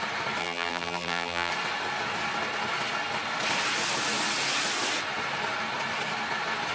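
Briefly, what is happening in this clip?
Electric motor of a homemade wood lathe running steadily, spinning a wooden blank.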